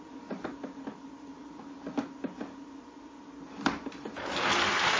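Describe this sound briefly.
Lionel postwar 2020 steam turbine locomotive running on three-rail O-gauge track: its electric motor whirs, louder as it passes close by, with a steady hum underneath and the light clicking of wheels over the rails.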